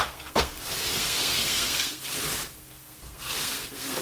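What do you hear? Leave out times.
Paint roller on an extension pole rolling paint onto drywall: a wet swishing rub in repeated strokes, broken by short pauses as the roller is moved to a new spot.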